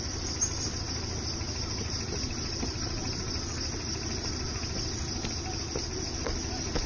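A steady, high-pitched chorus of insects, a continuous shrill buzz, with one sharp click about six and a half seconds in.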